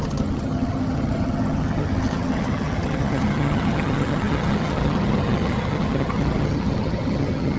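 Steady low mechanical hum at an even level, with a few faint light clicks.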